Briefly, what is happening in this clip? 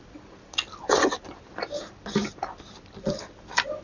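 Close-miked mukbang eating sounds: a man chewing and biting on a mouthful of rice and spicy porcupine meat eaten by hand, with irregular wet smacks and crunches.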